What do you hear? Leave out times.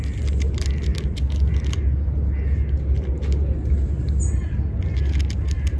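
A cat crunching dry kibble, a quick irregular run of small crunches, over a steady low rumble.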